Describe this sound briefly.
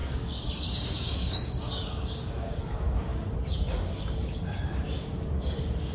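Small birds chirping and twittering in a few short bouts over a low, steady outdoor background rumble.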